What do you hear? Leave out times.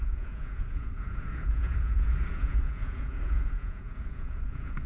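Wind buffeting the microphone of a camera worn by a snowboarder riding downhill, a heavy rumble with the hiss of the board sliding over packed snow.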